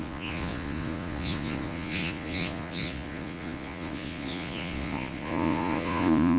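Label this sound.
buffalo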